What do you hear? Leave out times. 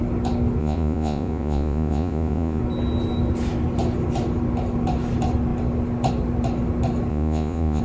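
A pen tapping and ticking against the glass of an interactive display screen while writing: a run of light, irregular clicks over a steady low room hum.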